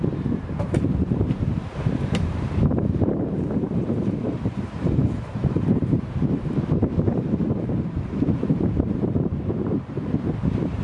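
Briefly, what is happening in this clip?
Wind buffeting the microphone in gusts: a low rumbling noise that swells and dips throughout.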